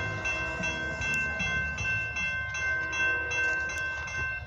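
Railroad crossing warning bells ringing in a steady repeating pattern as the crossing gates lower for an approaching train, falling silent shortly before the end once the gates are down.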